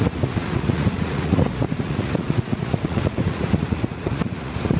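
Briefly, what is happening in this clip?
Steady road and engine noise from inside a vehicle cruising at highway speed, with wind noise over it.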